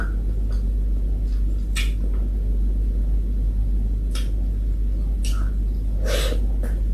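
Close-up eating sounds: about half a dozen short clicks and smacks from picking apart fried fish with the fingers and chewing it, over a steady low hum.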